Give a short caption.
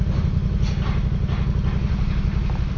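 Yamaha MT-series motorcycle engine idling with a steady low rumble of rapid even pulses.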